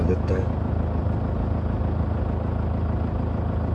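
Steady low hum of a car's engine running, heard from inside the cabin.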